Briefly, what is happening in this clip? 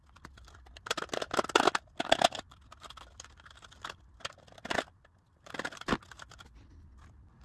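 A plastic laundry-detergent cap being trimmed by hand with diagonal cutters and a coping saw.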